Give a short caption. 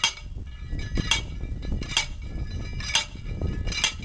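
Hand post driver repeatedly dropped onto a metal ground peg, driving it into roadside soil.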